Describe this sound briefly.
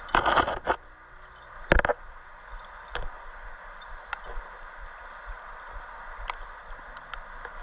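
Steady rush of a fast-flowing river current.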